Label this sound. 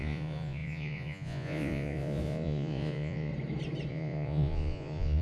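bird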